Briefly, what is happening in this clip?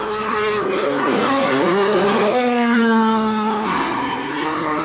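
Saito FG-90R3 three-cylinder four-stroke radial engine of a giant-scale RC model warbird flying past.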